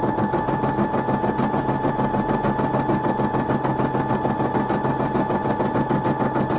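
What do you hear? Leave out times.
Brother M280D embroidery machine stitching out a design: a fast, even needle clatter over a steady motor whine.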